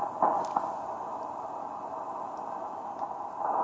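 Shortwave receiver hiss on the 40-metre amateur band in lower sideband: steady, narrow, muffled band noise from an empty frequency, with a short crackle about half a second in. Near the end a distant station's voice begins to come through the receiver.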